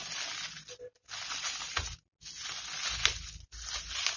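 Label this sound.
bubble wrap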